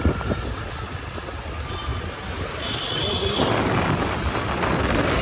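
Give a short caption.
Motorcycle running on the move, with wind buffeting the microphone.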